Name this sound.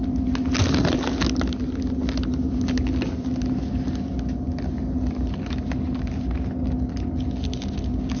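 snack packet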